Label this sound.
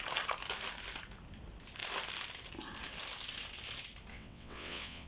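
plastic bag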